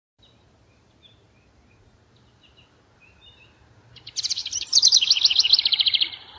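Wren singing: a few soft, high chips, then a loud, fast trill lasting about two seconds that tumbles downward in pitch.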